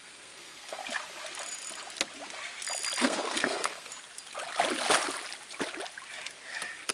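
Water splashing in irregular bursts as a hooked common carp thrashes at the surface, with a few sharp slaps.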